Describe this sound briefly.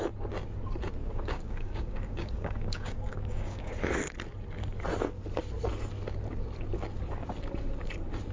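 A person biting and chewing lettuce-wrapped braised pork belly: crisp, crunching bites of the fresh leaves with wet chewing between them.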